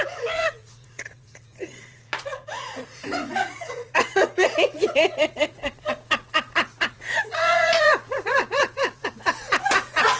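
Several young women laughing hard, rapid ha-ha giggling that starts about two seconds in and grows louder, over a steady low hum.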